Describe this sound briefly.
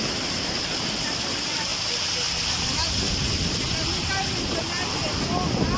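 Motorboat running across open water.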